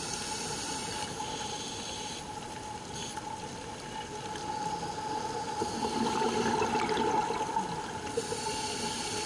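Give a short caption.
Scuba diver breathing through a regulator, heard underwater.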